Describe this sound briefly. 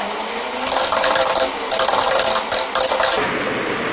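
European hedgehog eating moist food from a plate.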